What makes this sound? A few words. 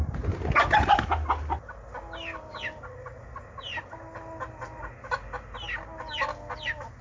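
chicken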